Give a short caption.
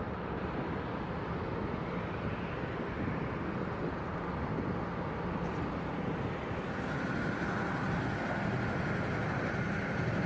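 Jet airliner engines running at low taxi power, most likely the Boeing 737-800's turbofans: a steady rushing rumble.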